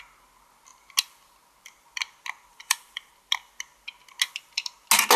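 Small, scattered clicks and ticks of a tiny metal crimp terminal from a JST RCY connector being worked with a small tool, lifting its locking barb. A louder, longer clatter comes near the end.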